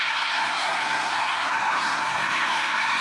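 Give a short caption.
A car doing a burnout: its tyres screeching without a break as they spin on the asphalt, with the engine running hard underneath.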